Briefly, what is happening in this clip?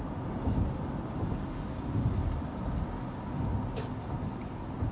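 Car driving at highway speed, heard from inside the cabin: a steady low rumble of tyre and engine noise, with a couple of faint clicks.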